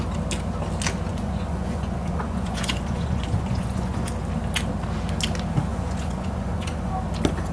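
Close-miked eating: chewing and biting into breaded fried chicken fillet and fried noodles, with scattered sharp clicks and crunches over a steady low hum.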